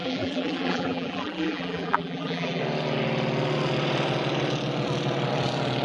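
Propeller-driven piston engines of a replica Fokker Dr.I triplane and a biplane flying overhead, a steady drone that grows louder about three seconds in. Two sharp clicks come near the start and about two seconds in.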